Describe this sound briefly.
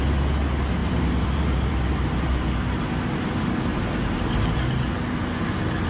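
Heavy diesel engines of a mining haul truck and a Liebherr hydraulic excavator running with a steady low rumble.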